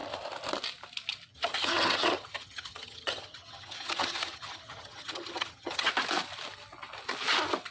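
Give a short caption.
Bubble wrap crinkling and tearing as a parcel is cut and peeled open with a utility knife, in repeated rustling bursts.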